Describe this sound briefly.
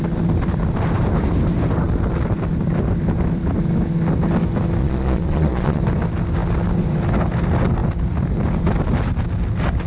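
Onboard sound of a Honda CBR600RR's inline-four engine running steadily at cruising speed, largely buried under wind rushing over the camera microphone.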